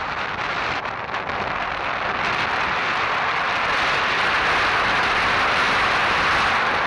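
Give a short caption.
Wind rushing over the microphone of a moving motorcycle.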